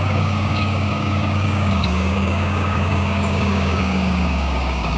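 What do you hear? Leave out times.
Crawler bulldozer's diesel engine running hard as the dozer pushes soil with its blade. The engine note dips and comes back up several times.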